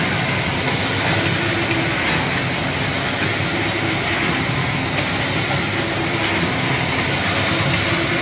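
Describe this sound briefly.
DSS-300 dried chili stem cutting machine running steadily, a dense, even mechanical din with a faint constant hum underneath as chilies pass through its stem drum.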